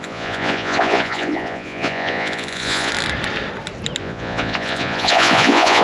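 Water splashing as a hooked grass carp thrashes its tail at the surface close in, with a loud burst of splashing near the end.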